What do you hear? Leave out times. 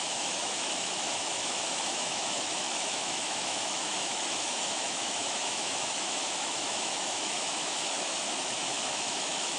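Rocky river rapids: water rushing over and between boulders in a steady, unbroken rush.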